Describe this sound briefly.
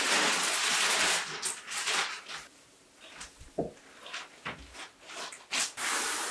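Handling noises: scattered knocks and clicks.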